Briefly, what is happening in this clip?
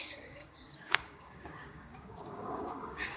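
A girl whispering or speaking very softly, with sharp hissing 's' and 'sh' sounds standing out.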